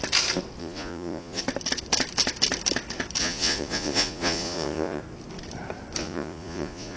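Irregular quick clicks and light taps of fishing rods and reels being handled and carried, with a denser run of clicks in the middle.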